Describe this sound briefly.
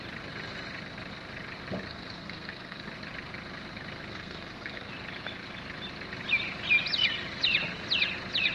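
Small birds chirping in three short bursts of quick, high chirps, over a steady background hiss.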